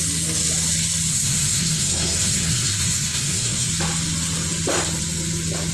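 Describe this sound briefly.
Onions frying in hot oil in an aluminium pot, sizzling steadily, with a few knocks of a spoon against the pot.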